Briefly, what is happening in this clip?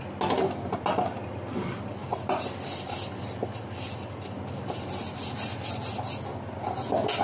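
Metal pots and dishes being scrubbed and handled at a kitchen sink.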